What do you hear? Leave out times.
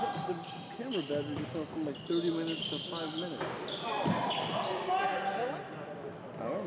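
Basketball game sounds in a large gym: a ball bouncing on the hardwood court and short sharp knocks from play, under indistinct voices calling out from players and spectators.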